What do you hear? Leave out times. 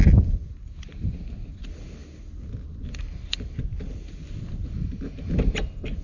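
Small plastic clicks and rattles of sprayer nozzle bodies and caps being handled and fitted, over a steady low wind rumble on the microphone.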